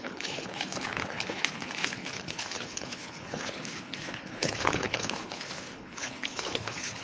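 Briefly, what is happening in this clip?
Thin vinyl of a burst beach ball crinkling and rustling as it is squeezed, stretched and spread over the floor by hand, with irregular small crackles.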